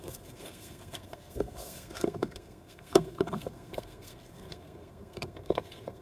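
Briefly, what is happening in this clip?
Gloved hands fitting a plastic blower motor resistor into the HVAC housing and starting its mounting screws by hand: scattered small clicks and rustles.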